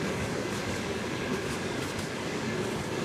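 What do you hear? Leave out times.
Freight train of open gondola wagons rolling past close by, the wheels clattering over the rail joints in a steady, loud rumble.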